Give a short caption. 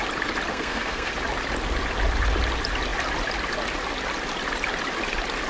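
Small forest stream cascading over rocks, a steady rushing and splashing of running water.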